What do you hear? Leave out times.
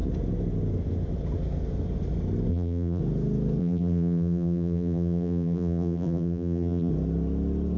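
Polaris RZR side-by-side engine running under load on a rough trail, its pitch rising and falling over and over as the throttle is worked.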